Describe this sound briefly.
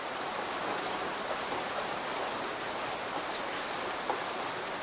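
Heavy rain falling steadily: a dense, even hiss with many scattered sharp ticks of individual drops.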